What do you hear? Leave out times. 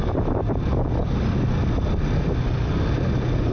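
Hero Glamour single-cylinder four-stroke motorcycle engine running steadily at slow city speed, heard from the rider's seat, with the mixed noise of surrounding street traffic.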